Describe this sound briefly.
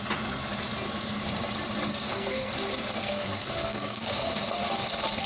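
A floured takenoko mebaru rockfish deep-frying in hot oil: a dense crackling sizzle that grows steadily louder.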